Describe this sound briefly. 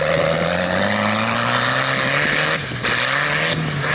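A vehicle engine running steadily, heard from inside a car cabin.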